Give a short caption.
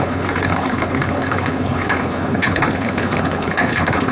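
Wooden spinning wheel running under steady treadling, with a constant low hum and light, irregular clicks from the moving wheel parts.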